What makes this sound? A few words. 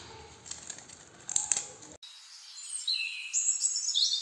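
birds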